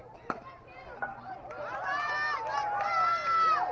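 A bat hitting a baseball with one sharp crack about half a second in, followed by voices shouting, with long held yells that peak near the end.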